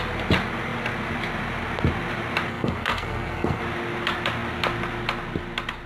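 Wooden rolling pin rolling out dough on a plastic-sheet-covered table: irregular light clicks and knocks as the pin and hands move over the sheet, over a faint steady hum.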